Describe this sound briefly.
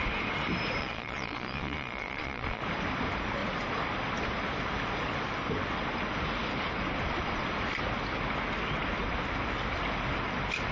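Steady rush of flowing river water around a fishing boat.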